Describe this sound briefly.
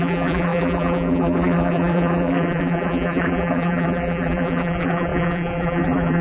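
Eurocopter EC135 T2 twin-turbine helicopter coming in to land.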